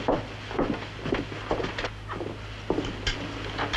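Footsteps on a hard floor: a string of short, sharp steps, about two a second, over a low steady hum.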